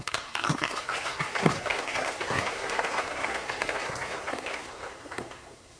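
Audience applauding, a patter of many claps that dies away about four and a half seconds in.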